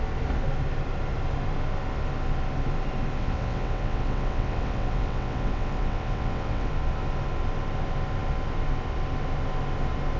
chome asakusa, tokyo - noodle soup restaurant
noodle soup in process of preparation